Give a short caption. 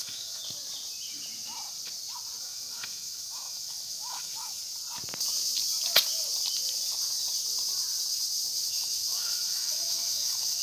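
Steady high-pitched drone of insects, cicadas or crickets, from the surrounding vegetation.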